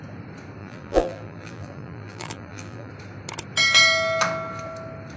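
A few knocks and clicks, then a metal object is struck and rings with a clear bell-like tone that fades over about a second and a half, over steady background noise.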